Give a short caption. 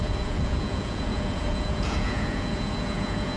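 Gondola cable car station machinery running: the haul rope turning over the sheaves and the bull wheel with a steady low mechanical rumble.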